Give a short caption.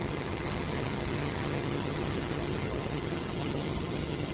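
Diesel engine of a crawler excavator running steadily during manual refuelling.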